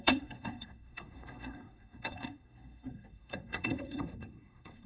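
Small socket head cap screws being fitted and turned in to hold on the brushed aluminium front panel of a tube amplifier chassis: irregular small metallic clicks and ticks, the sharpest a fraction of a second in, with a few short clusters of clicking later on.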